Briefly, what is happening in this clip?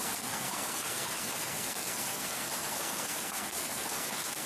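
Steady rain falling, with many separate drops striking a hard surface.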